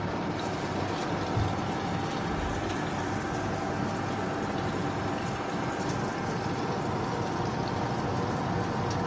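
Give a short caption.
Vertical milling machine drilling holes in the steel flange of a gearbox housing, coolant spraying onto the cut: a steady machining noise with a faint constant whine.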